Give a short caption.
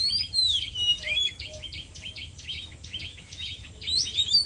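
Oriental magpie-robin singing.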